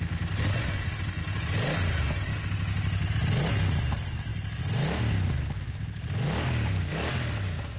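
BMW F900R's 895 cc parallel-twin engine heard through its stock exhaust silencer, revved from idle in a series of short throttle blips, the pitch rising and falling with each one.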